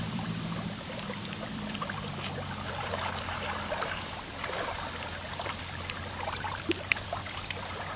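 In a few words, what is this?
boat engine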